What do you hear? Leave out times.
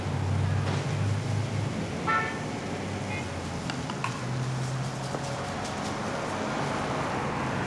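Street traffic ambience: a low drone of cars passing, rising and falling.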